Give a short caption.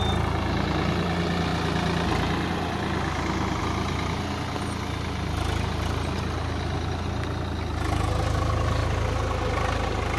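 Swaraj 744 XT tractor's three-cylinder diesel engine running steadily under load while pulling a three-bottom mouldboard plough through soil.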